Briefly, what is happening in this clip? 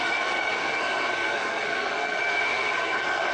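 Antonov An-124's four D-18T turbofans running at low power as the freighter taxis.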